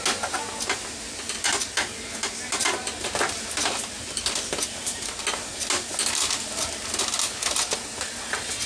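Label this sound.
printer casing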